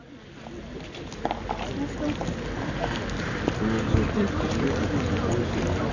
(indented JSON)
{
  "title": "Kotlas, Oblast d'Arkhangelsk, Russie - Pirojki",
  "date": "2013-05-20 15:19:00",
  "description": "ORTF stéréo system with pirojki jarenoe.",
  "latitude": "61.25",
  "longitude": "46.62",
  "altitude": "79",
  "timezone": "Europe/Moscow"
}